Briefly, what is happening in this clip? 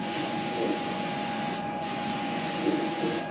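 Air-powered paint spray gun hissing as it sprays chassis black.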